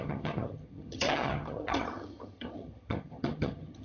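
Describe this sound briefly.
Table football in play: irregular sharp knocks and clacks as the ball is struck by the players on the rods and hits the table.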